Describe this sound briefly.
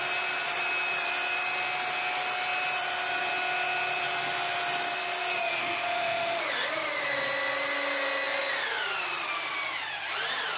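Electric drill with a paddle mixer stirring gypsum plaster mortar in a bucket.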